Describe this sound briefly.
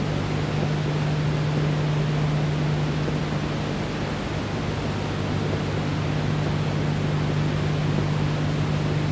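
Steady hiss with a low hum.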